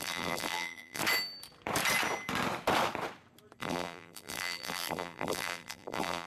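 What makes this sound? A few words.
rifle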